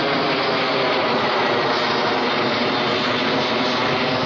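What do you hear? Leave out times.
American Airlines Boeing 737-823 climbing out overhead, its twin CFM56-7B turbofans giving a loud, steady jet roar with a faint buzzing tone through it.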